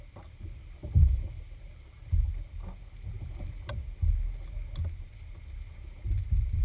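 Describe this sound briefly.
Canoe moving through floodwater, picked up by a camera taped to its bow: irregular low thumps and knocks of paddle strokes and water against the hull.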